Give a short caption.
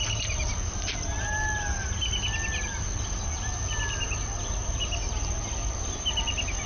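Rural outdoor ambience: a steady high-pitched insect drone.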